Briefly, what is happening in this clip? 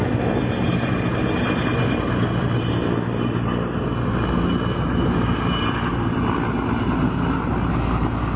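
Firefighting helicopter flying low over the lake, a loud steady rotor and engine drone.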